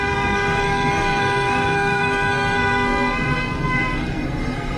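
A horn sounds one long steady note for about three and a half seconds, then fades away, heard over the low rumble of the ferry's car deck.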